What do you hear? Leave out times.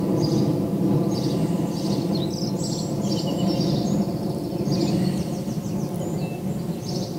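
Birds chirping on and off over a steady low hum of outdoor background noise.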